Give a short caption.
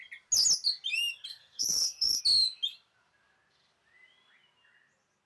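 Orange-headed thrush (anis merah) singing in loud bursts of rapid, varied high notes.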